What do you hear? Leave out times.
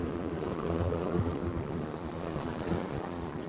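Sea surf washing and breaking over shoreline rocks in a steady wash. Short runs of faint, rapid ticks come and go a few times.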